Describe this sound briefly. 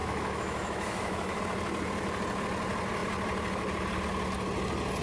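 Freightliner medium-duty wrecker's diesel engine running steadily close by, a constant low hum.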